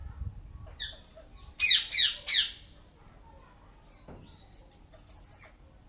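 Rose-ringed parakeets calling: three loud, harsh screeches in quick succession about one and a half seconds in, each falling in pitch, with softer scattered chirps before and after.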